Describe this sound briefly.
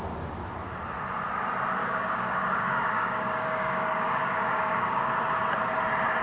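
Embraer regional jet's GE CF34 turbofan engines running: a steady whine over a rush of jet noise that grows slowly louder.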